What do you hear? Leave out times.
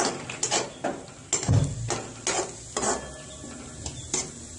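A spatula scraping and knocking against a metal kadhai as chopped onion is stirred and sautéed in sizzling oil, the pan ringing briefly after the stronger strokes.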